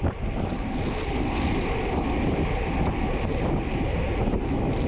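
Wind buffeting an action camera's microphone while riding a bicycle: a loud, steady rushing roar with no clear strokes or tones.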